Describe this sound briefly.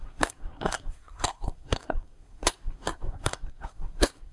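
Frozen ice being bitten and chewed close to the microphone.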